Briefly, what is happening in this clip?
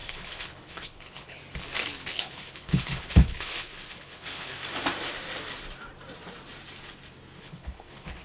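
Foil trading-card pack wrappers crinkling and tearing as packs of Bowman baseball cards are opened and handled, with scattered thumps against the tabletop.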